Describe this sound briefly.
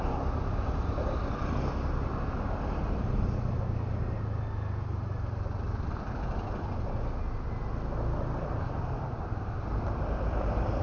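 Motorcycle running steadily at riding speed, a low engine hum under road noise, with city traffic around it.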